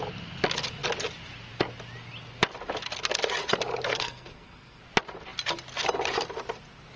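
Dry, brittle hardwood branches crackling and rattling against each other as they are handled on a wooden block. Three sharp, loud cracks stand out, the snap or strike of the dry wood.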